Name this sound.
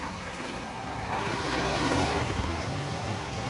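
roller coaster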